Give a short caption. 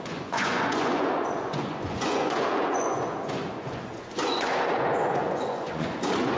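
Squash rally.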